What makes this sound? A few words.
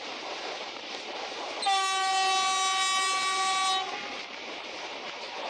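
train horn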